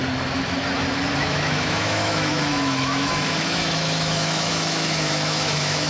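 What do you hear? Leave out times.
Turbocharged diesel engine of a Farmall limited pro stock pulling tractor running flat out under load as it drags the sled, a steady loud drone.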